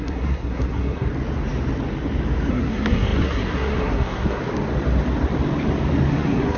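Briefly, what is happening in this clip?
Road traffic noise: a steady low rumble that grows gradually louder.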